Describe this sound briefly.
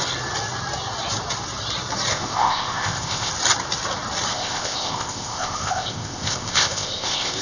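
Potting soil and fine roots crackling and rustling as hands pull dirt off a desert rose's root ball, in scattered small ticks.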